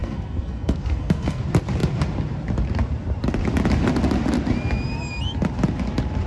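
Fireworks going off: a rapid, irregular string of sharp bangs and crackles over a steady low rumble, with a short whistling tone that rises briefly past the middle.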